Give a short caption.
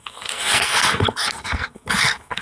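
Footsteps through grass, with rustling and scattered clicks and knocks from a handheld camera being jostled.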